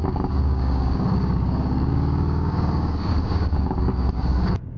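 Porsche 718 Cayman GTS's 2.5-litre turbocharged flat-four heard at the sports-exhaust tailpipes as the car pulls away gently at low revs. The exhaust note rises in pitch over a couple of seconds, then holds steady, and cuts off suddenly near the end.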